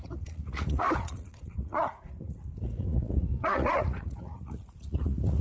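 Dogs barking in rough play: a few short, sharp barks about a second apart, then a louder double bark about three and a half seconds in.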